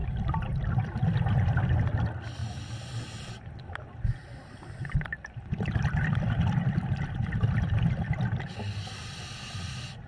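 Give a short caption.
Scuba diver breathing through a regulator underwater, heard from the diver's own camera: short hissing inhalations and longer rumbling, bubbling exhalations, about five breaths in a steady rhythm.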